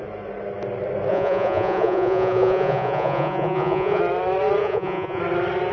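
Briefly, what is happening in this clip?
Racing motorcycle engine at high revs at race speed, its pitch climbing and falling with throttle and gear changes.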